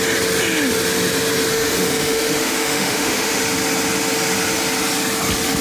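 Electric air blower keeping an inflatable bounce house inflated, running steadily with a constant hum. A few soft knocks near the end.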